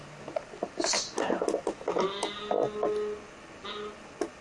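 Irregular quick clicks and taps, bunched together about a second in and with a sharper one near the end, over a faint steady hum.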